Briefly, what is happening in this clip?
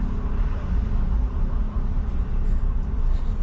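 Steady low rumble of a vehicle's engine and road noise, heard from inside the cabin while driving slowly.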